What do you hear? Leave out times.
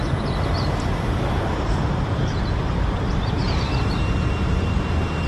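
Roadside outdoor ambience.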